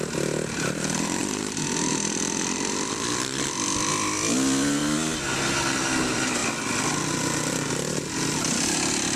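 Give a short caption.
Off-road dirt bike engines running, revving up and easing off again and again without stopping.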